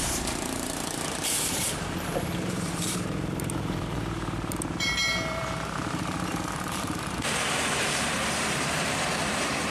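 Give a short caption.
Heavy diesel trucks running past on the road amid traffic noise.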